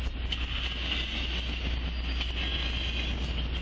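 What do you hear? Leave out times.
Intermodal freight train of container and trailer flatcars rolling past: a steady rumble of steel wheels on rail, with scattered light clicks.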